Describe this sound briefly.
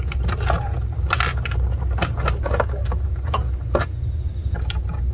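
Irregular clicks and light clatter of wires, connectors and small circuit boards being handled and pulled out of a plastic control box, with a few sharper clicks. A faint steady high-pitched tone runs underneath.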